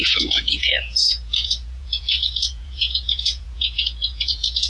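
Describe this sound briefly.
Typing on a computer keyboard: quick runs of keystroke clicks with short pauses between the words.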